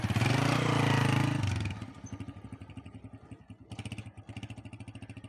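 Small motorcycle engine revving hard for about two seconds, then pulling away and running steadily quieter as the bike rides off, its rapid firing pulses still plain.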